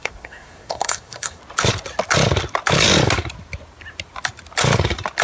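Stihl 250 two-stroke chainsaw being pull-started: the starter cord is yanked several times and the engine turns over without catching.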